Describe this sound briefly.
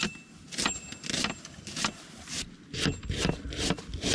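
Serrated kitchen knife slicing a red onion on a wooden chopping board.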